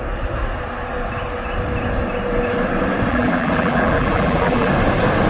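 A vehicle's steady hum and whine, growing louder as it approaches.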